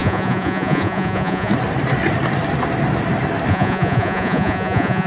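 Steady city background noise with light metallic jingling and clicking.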